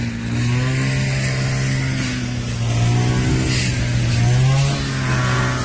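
Small two-stroke engine of a grass-cutting brush cutter running steadily, its pitch rising and falling a few times as the throttle is worked.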